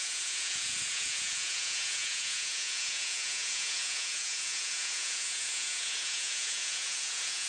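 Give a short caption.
A Victorian Railways R class steam locomotive venting steam.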